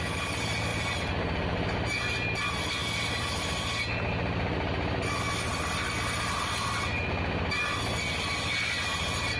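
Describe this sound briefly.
Table-mounted circular saw ripping waru wood into thin slats.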